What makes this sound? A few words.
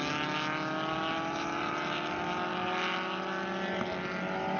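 race car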